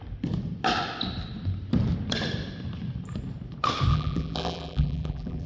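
Pickleball paddles hitting a plastic pickleball during a rally, a string of sharp pocks about every half second to a second, with ball bounces among them. A large gymnasium's echo trails each hit.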